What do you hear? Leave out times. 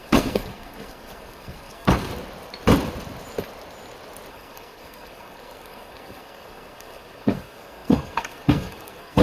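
A series of sharp, irregular knocks and bangs.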